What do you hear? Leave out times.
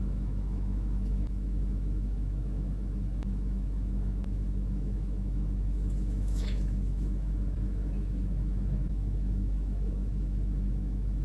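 Steady low rumble with a constant hum.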